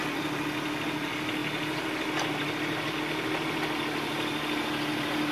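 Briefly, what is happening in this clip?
Bobcat 418 mini excavator's small diesel engine running steadily as it digs.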